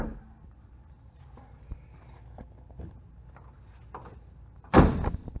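Sharp click of a Toyota Land Cruiser Prado's rear side-window latch being worked by hand just after the start, a few light handling ticks, then one loud door slam about four and a half seconds in.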